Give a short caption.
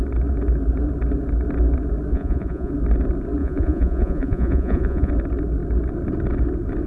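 Steady low rumble and wind buffeting from a camera moving along park paths, muffled as if through a camera housing.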